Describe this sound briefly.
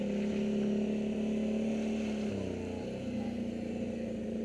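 ATV engine running as the quad rides along, its pitch rising and dipping a little with the throttle.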